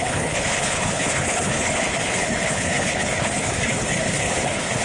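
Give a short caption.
Loud, steady engine and airflow noise of an aircraft in flight, heard from on board.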